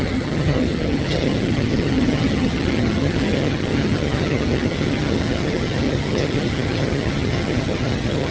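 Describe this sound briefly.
Wind buffeting the microphone outdoors.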